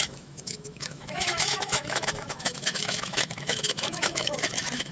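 Light clicks and taps of small plastic toy pieces being handled and fitted together, with faint murmuring.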